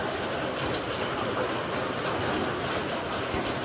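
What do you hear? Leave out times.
A hailstorm: hailstones falling hard and striking the ground, bricks and surfaces. They make a dense, steady hiss full of sharp ticks from individual stones hitting.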